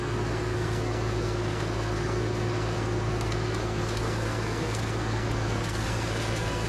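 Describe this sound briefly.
Tractor engine running at a steady, unchanging speed, heard close up from the operator's seat.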